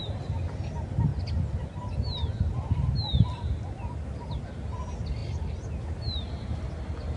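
Wild birds calling: several short, high chirps that slide down in pitch, about one every second or two, among softer short notes lower down. A low rumble runs underneath.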